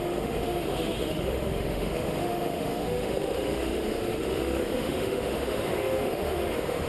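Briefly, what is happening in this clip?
Gas-powered go-kart engine running at racing speed, its pitch climbing and dropping again and again as the kart accelerates down the straights and slows into the corners.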